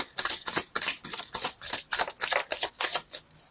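A tarot deck being shuffled by hand: a rapid run of card flicks that stops shortly before the end.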